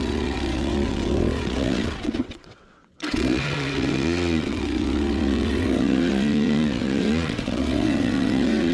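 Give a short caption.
KTM 300 XC two-stroke single-cylinder enduro motorcycle engine, ridden hard and revving up and down again and again as the rider works the throttle.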